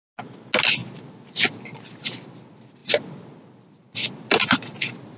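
Pokémon trading cards being handled and sorted by hand: a series of short, crisp clicks and rustles, with a quick cluster of them near the end.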